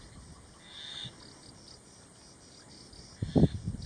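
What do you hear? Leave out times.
Insects chirping in a steady run of rapid, even pulses, with a few short higher calls and some low rumbles.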